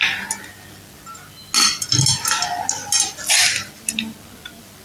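A spoon clinking and scraping against dishware as cooked rice is served onto a glass plate: a handful of short, sharp taps and scrapes starting a little under two seconds in, the first the loudest.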